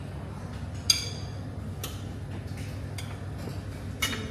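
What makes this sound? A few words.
chafing dish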